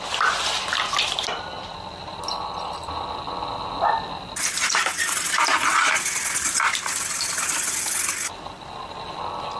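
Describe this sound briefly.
Workbench handling sounds in short bursts: scrapes, and clinks of metal against glass and hard plastic.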